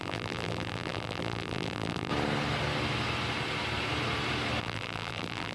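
Steady low rumble of a vehicle running, with a faint steady hum of engine tones over it.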